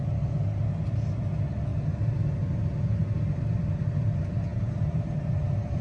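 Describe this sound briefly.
John Deere 8530 tractor's six-cylinder diesel running, heard from inside the cab.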